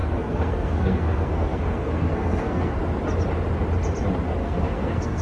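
Steady low rumble of background noise, like distant traffic or trains, with several faint, very short high chirps from a small bird scattered through it.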